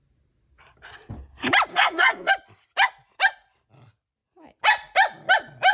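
Shetland sheepdog barking in short, sharp barks. About one and a half seconds in comes a quick run of four, then two single barks, then a run of five near the end.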